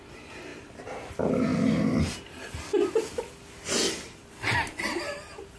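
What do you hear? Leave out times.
A Walker hound grumbling and groaning in protest as he is shoved along a wooden floor, mixed with several bursts of a person's laughter.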